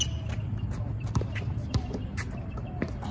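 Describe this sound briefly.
Basketball being dribbled on an outdoor hard court: irregular sharp bounces, with players' footsteps.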